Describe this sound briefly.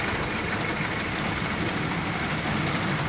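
Tractor-mounted, PTO-driven Yapel DG-140 reaper-binder working through standing grain: the tractor engine and the machine's cutter bar and binder run with a steady, dense mechanical noise.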